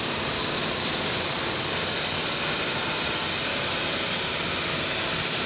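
Steady, even hiss of city background noise on a rooftop webcam microphone, with no bird calls.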